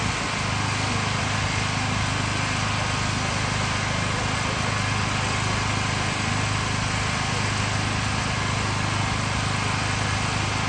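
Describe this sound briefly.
A steady engine drone with a low hum.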